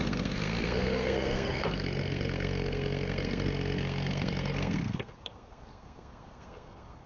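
Chainsaw engine revved high, dropping back to a steady lower speed for a few seconds, then shut off, its pitch sagging as it dies a little over halfway through. A sharp click follows just after it stops.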